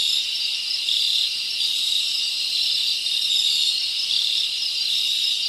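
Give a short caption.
Dense, steady chorus of chirping insects.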